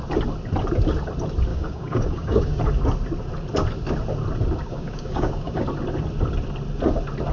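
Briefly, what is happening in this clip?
Toy washing machine running a wash: a small motor turning the drum under a steady low hum, with water sloshing and irregular knocks and clatters as the wet laundry tumbles.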